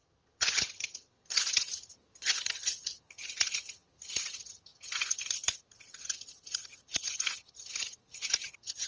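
Glossy-coated clay envelope cracking and crinkling as hands squeeze, bend and knead it, heard as about a dozen short crackly bursts with brief silences between.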